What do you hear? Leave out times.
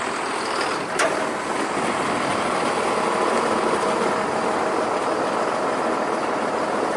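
John Deere tractor's diesel engine running steadily, growing gradually louder.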